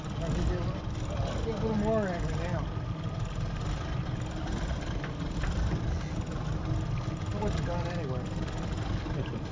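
Steady low rumble of a boat's twin outboard engines running slowly, mixed with wind buffeting the microphone, under faint voices.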